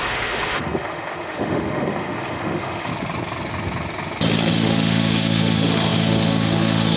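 Rushing floodwater for about a second and a half, then a duller, muffled stretch of noise. From about four seconds in, a rescue helicopter runs loud and steady on the ground, its rotor giving a low hum with a high turbine whine above it.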